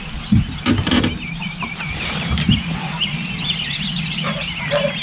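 A few knocks and thumps about half a second in, from handling a just-landed crappie and rod on a boat deck. Under them a faint songbird sings a continuous wavering warble, over a low steady hum.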